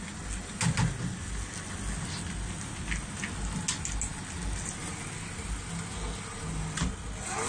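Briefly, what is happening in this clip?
Model railway train, a small steam locomotive pulling coaches, running on the layout's track.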